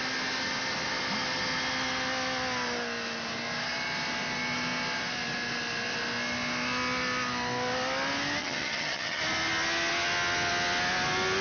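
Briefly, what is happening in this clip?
Kawasaki Ninja ZX-10R's inline-four engine at racing speed, heard on board over a constant rush of wind.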